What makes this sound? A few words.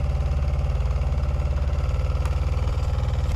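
ATV engine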